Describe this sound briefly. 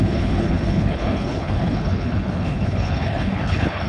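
Loaded freight rock train rolling through a grade crossing, with the rear distributed-power locomotive, a Union Pacific SD70ACE, running with a steady engine drone over the rumble of the cars.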